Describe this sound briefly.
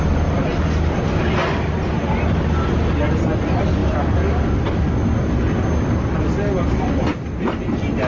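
Steady mechanical rumble at an airliner's boarding door, with a low hum and a faint high steady whine running under indistinct voices.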